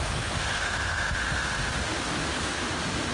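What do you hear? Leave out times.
Hurricane wind and rain: a steady rushing noise.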